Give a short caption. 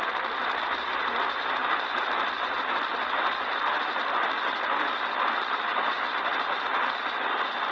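Steady hiss of radio static from an Eton Elite Traveler portable radio's speaker, with no voice coming through.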